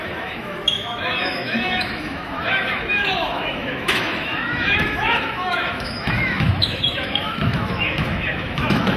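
Basketball play on a hardwood gym floor: the ball bouncing and sneakers squeaking in many short chirps, with voices in a large, echoing hall.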